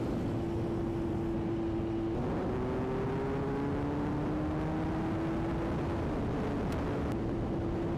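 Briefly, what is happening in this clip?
Kawasaki Z900 inline-four engine running steadily at highway speed.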